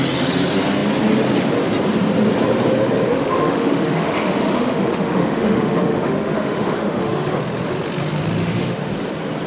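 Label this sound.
tram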